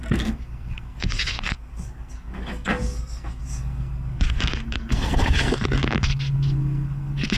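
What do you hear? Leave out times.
Reel-to-reel tape recorder running with a steady low motor hum that swells at times, while its piano-key buttons and knobs are worked.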